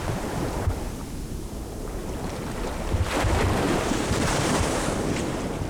Soundscapes > Nature
WATRSurf-Gulf of Mexico Offshore, Waistdeep in Gulf, breaking waves, strong surf 545AM QCF Gulf Shores Alabama Zoom H3VR
4-channel surround audio, Waist-Deep in gulf of mexico with strong surf.
wind, field-recording, surf, beach